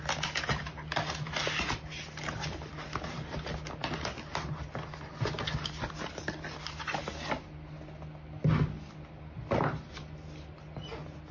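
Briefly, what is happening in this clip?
Cardboard shipping box being handled and torn open by hand: continual rustling, scraping and clicking of the cardboard.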